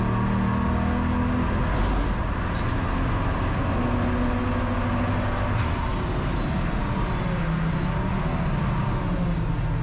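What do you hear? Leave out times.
Ford Focus Mk2 race car's engine running hard, its pitch climbing and dropping in steps as it shifts through the gears.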